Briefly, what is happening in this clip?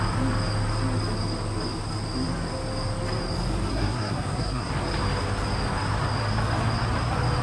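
A steady high-pitched whine, in two thin tones, over a low rumbling noise.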